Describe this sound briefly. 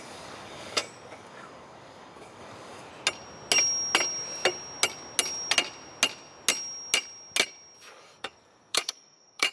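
Hand hammer striking a hot steel rod over the horn of an anvil, shaping a hook, in quick runs of blows with short pauses between. Each blow leaves the anvil with a high, clear ring.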